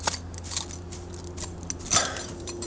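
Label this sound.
keys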